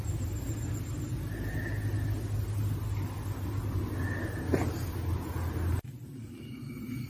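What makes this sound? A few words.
wind noise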